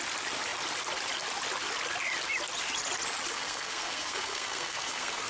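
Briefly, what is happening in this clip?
River water flowing with a steady rushing murmur.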